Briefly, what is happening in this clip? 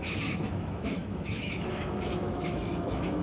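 Hamburg U-Bahn DT3-E train running.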